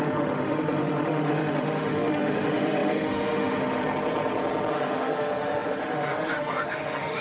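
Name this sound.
helicopter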